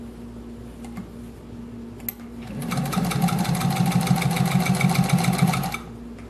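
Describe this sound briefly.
1948 Singer 201-2 gear-driven sewing machine stitching through two layers of cowhide leather, 3/16 of an inch thick, with a rapid, even stitching rhythm.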